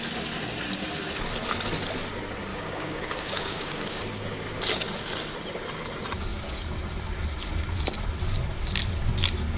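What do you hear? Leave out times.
Steel trowel scraping and smoothing wet concrete inside a wooden form, in repeated short strokes, over a steady low machine hum.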